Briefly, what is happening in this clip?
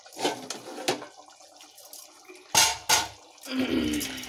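Thick masala gravy bubbling in a steel kadai, popping and spluttering in irregular bursts.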